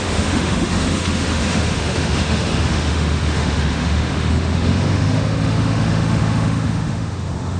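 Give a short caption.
Yak-54's nine-cylinder M-14P radial engine and propeller running steadily.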